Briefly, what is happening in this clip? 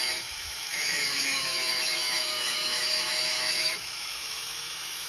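Angle grinder grinding down the steel bell-shaped base of a tractor's loader joystick shaft, in several passes. Louder stretches alternate with quieter ones, and the motor's pitch dips and recovers as the disc bites in and eases off.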